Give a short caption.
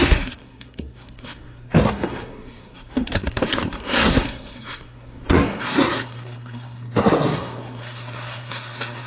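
Cardboard shipping boxes being opened and handled by hand: tape cut and torn, packaging rustling, and boxes and parts set down with dull thunks, several of them sharp and loud. A steady low hum runs underneath.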